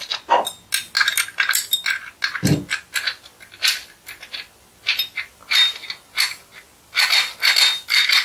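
Small metal parts clicking and clinking as an aluminium joint connector is handled and screwed onto an aluminium profile with a hex key, with a soft thump about two and a half seconds in. Near the end comes a quick run of light metallic clicks, about four a second, as the key turns the screw.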